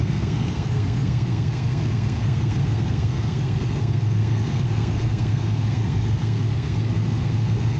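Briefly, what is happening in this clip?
Airliner cabin noise heard at a window seat during the descent on approach: a steady low drone of the engines and rushing air, unchanging throughout.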